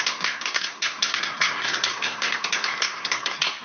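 A small group of people clapping: dense, irregular sharp claps, several a second.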